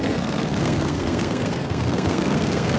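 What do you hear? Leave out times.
Fireworks salute going off overhead: many bursts overlapping into a continuous crackling din.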